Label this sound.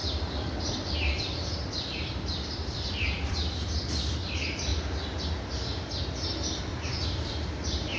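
bird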